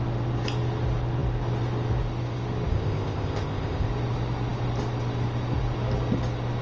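Steady mechanical hum of kitchen equipment, like a ventilation fan or refrigeration unit running, with a few faint light clicks.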